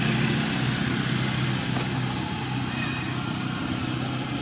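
An engine running steadily, a low even hum that does not change in pitch.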